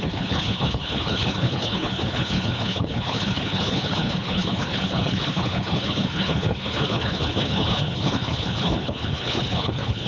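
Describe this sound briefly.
Passenger train running at speed: a steady, loud rumble from the wheels on the rails, mixed with wind rushing over the microphone.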